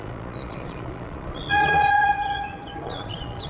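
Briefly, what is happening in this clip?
Diesel locomotive running with a low steady engine drone as it creeps in slowly.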